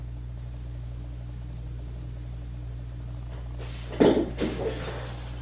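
Steady low hum of room tone, then about four seconds in a few short rustling knocks, the first the loudest.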